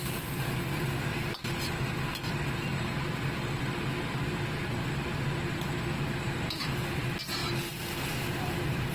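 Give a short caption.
Slotted spatula scraping and stirring in a wok of loofah and egg, in a few short bouts, over a steady background hum.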